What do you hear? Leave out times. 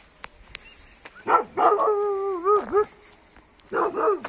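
Village dogs barking.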